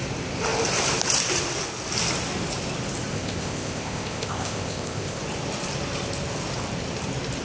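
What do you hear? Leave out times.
Indoor swimming pool water splashing and lapping as children swim.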